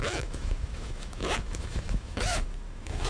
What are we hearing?
Sound effects > Human sounds and actions
This is me undoing the long zip of a dress. I recorded it with my Pixel 9 phone using the voice recorder app. I struggle to find a realistic zip sound for a dress so I made one.